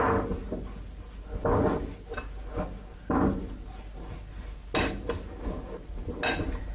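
A metal spoon clinking and scraping against a ceramic bowl while stirring poppy seed paste and sugar together. There are sharp clinks every second or two, with fainter scraping between them.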